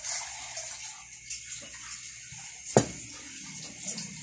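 Spoon and fork scraping rice across a ceramic plate, with one sharp clink of metal on the plate about three seconds in.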